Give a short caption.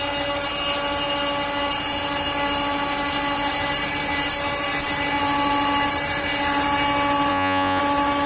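CNC router spindle running with a steady whine while its profile bit mills the edge of a softwood door panel.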